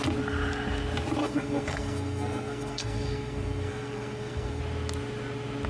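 A few light clicks and taps of a finger on a smartphone screen and handling of the phone, over a steady low electrical hum in a car cabin with the engine off.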